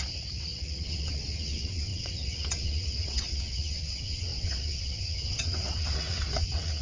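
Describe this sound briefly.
Night insects chirring steadily in one continuous high trill.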